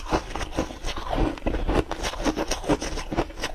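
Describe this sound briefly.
Shaved ice being chewed close to the microphone.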